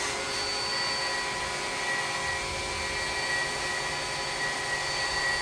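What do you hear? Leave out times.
Electric pressure washer running, its motor and pump giving a steady whine while it sprays water.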